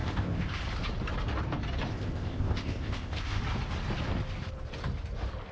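Wind rumbling on the microphone over the wash of the sea, steady throughout, with scattered short knocks.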